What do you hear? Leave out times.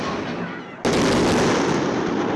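Fireworks exploding.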